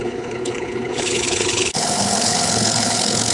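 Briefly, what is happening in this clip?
Wood lathe running with a steady hum while a bowl gouge cuts the inside of a spinning wooden bowl, a continuous scraping hiss of the tool peeling off shavings. The tone of the cut changes abruptly a few times.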